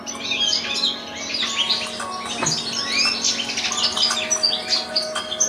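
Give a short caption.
European goldfinch singing: a fast, continuous twittering of high chirps and trills.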